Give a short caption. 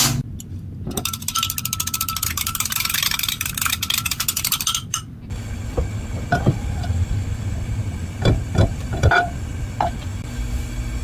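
Kitchen prep: a knife cutting cherry tomatoes on a plastic cutting board in a string of light taps. Later eggs are cracked into a glass cup.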